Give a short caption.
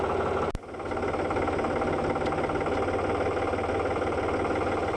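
Tractor engine idling steadily.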